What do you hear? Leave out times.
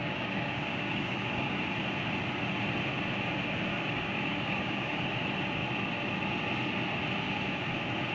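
Fiat 640 85 hp tractor working under load, driving a straw chopper through wheat stubble: steady engine noise mixed with the high whine of the chopper's spinning drum and blower.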